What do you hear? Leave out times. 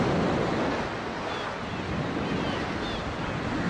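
Ocean waves surging and breaking.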